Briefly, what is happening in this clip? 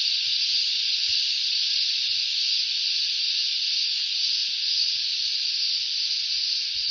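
Dense chorus of many cicadas, a steady unbroken high-pitched drone.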